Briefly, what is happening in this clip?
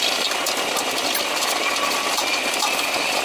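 Rubber front hood seal squeaking and rubbing as it is worked through the WD-40-lubricated channel around a 1961 VW Beetle's hood opening, in short irregular bursts with scattered clicks.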